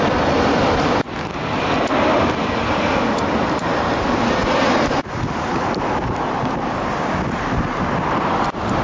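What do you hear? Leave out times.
Loud, steady roar of a low-flying Airbus A320 jet airliner on approach with its landing gear down.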